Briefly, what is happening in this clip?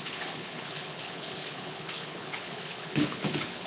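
Food sizzling steadily in a frying pan, broken by a few sharp clicks and clatters of kitchen utensils and dishes.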